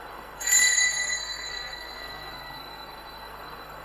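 Small altar bell rung once by the altar server, a bright ring with several clear overtones that fades away over two to three seconds.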